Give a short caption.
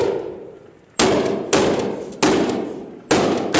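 A long run of cohetes, Mexican firework rockets, exploding one after another.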